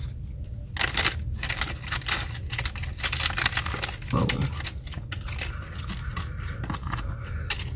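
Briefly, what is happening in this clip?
Clear plastic cellophane bag crinkling and rustling as it is handled, with irregular light clicks of small wooden embellishment pieces being gathered up.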